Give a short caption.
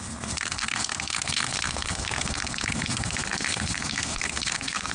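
Krylon aerosol spray paint can shaken.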